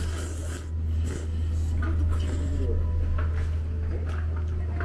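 Chopsticks stirring and lifting noodles in a ceramic ramen bowl: a string of short rubbing and scraping noises, the strongest in the first second, over a steady low hum.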